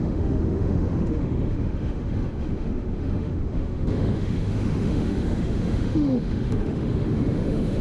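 Motorcycle riding uphill on a winding mountain road: a steady, loud rumble of engine and wind rushing over a GoPro action camera's microphone.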